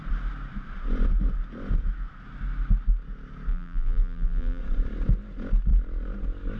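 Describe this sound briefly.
KTM EXC 350 four-stroke single-cylinder dirt bike engine at race throttle, heard from on board.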